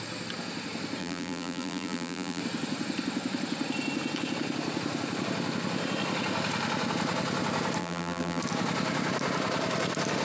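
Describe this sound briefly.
An engine passing by.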